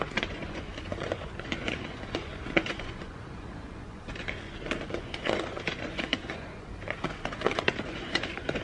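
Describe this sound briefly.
Mixing utensil scraping and clicking against a plastic mixing bowl as thick chocolate brownie batter is stirred. It comes in three spells of quick strokes with short pauses between them.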